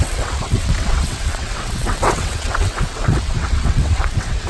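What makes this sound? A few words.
rapids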